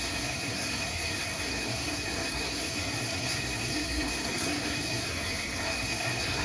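Electric motor of an inverter-controlled engine test stand turning a Harley-Davidson Shovelhead V-twin over by belt, without the engine firing: a steady mechanical hum with a few fixed tones. A single sharp click about four and a half seconds in.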